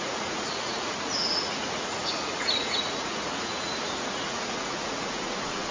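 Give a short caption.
Steady rushing of a waterfall or stream with birds chirping over it.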